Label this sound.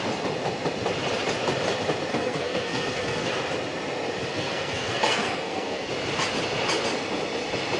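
freight train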